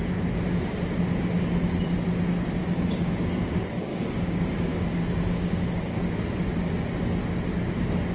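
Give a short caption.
EP07 electric locomotive's starting-resistor cooling blowers running with a loud, steady whirring hum.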